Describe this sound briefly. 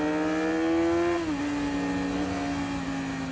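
Yamaha R6 RJ15's 600 cc inline-four engine heard from the rider's seat, revs climbing and falling over and over as the bike accelerates and rolls off, with sudden jumps in pitch at gear changes.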